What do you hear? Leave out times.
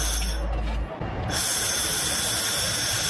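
AccTek AKH-1500W handheld fiber laser welder welding stainless steel with 1.2 mm filler wire: a steady hiss with several high whining tones over a low hum.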